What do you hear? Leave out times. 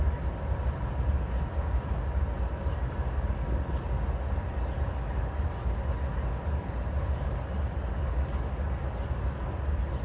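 GE Dash 9-44CW diesel-electric locomotive idling.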